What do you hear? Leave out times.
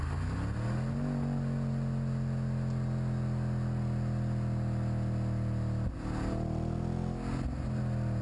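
Audi RS4 Convertible's 4.2-litre V8 heard through its exhaust, right at the tailpipe while driving. It revs up through the gears with the pitch dropping sharply at each upshift.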